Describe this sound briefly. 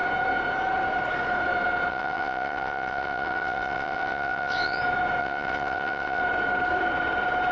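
A continuous steady high tone, like an alarm, holds unbroken throughout.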